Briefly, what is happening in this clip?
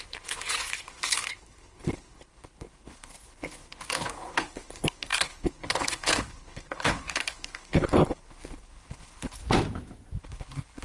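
A string of separate clicks, clacks and knocks as an espresso machine's lever and a ceramic mug are handled on a kitchen counter.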